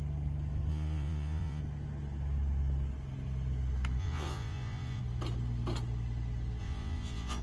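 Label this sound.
hum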